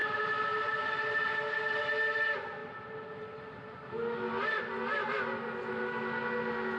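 Steam whistle of a Shay geared locomotive blowing two long blasts. The second blast wavers into a couple of quick toots about a second after it starts, then holds steady.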